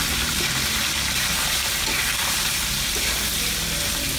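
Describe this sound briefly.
Boiled pork bulaklak (pork mesentery) hitting hot oil in a wok.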